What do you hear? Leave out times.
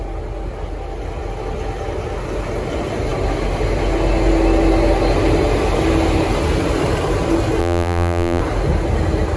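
V/Line N class diesel-electric locomotive N472 running past at low speed with its diesel engine rumbling.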